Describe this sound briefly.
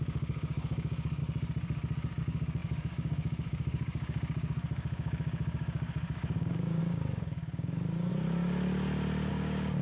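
Honda Vario scooter's single-cylinder four-stroke engine running through an R9 Misano aftermarket exhaust. It starts right away and idles steadily.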